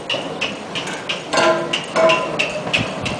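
Horse in driving harness moving at a steady gait on arena sand: a regular ticking of hoofbeats and harness, about three beats a second. A louder, mixed sound comes in about one and a half seconds in.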